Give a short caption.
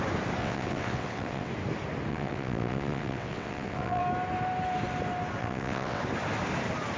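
Sea surf washing against the rocks, with wind buffeting the microphone.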